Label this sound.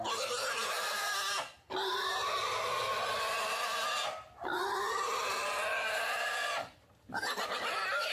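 pig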